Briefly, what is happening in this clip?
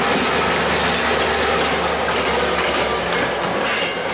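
Diesel freight train passing close by.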